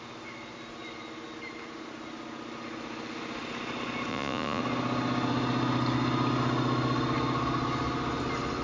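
Diesel locomotive engines of a passenger train running steadily in a low drone. It grows louder as the train approaches, is loudest about five and a half to six and a half seconds in, and eases a little near the end.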